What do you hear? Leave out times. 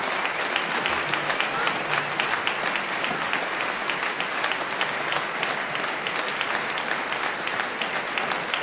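Large audience applauding: many hands clapping in a dense, steady ovation that holds at one level throughout.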